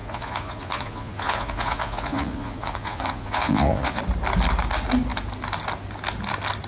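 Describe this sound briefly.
3x3 puzzle cube being turned quickly during a speedsolve: a rapid, irregular run of plastic clicks as the layers snap round.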